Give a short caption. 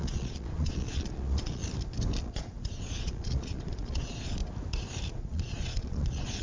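Hand vegetable peeler scraping the skin off a cucumber in repeated short strokes, taking off the bitter outer peel.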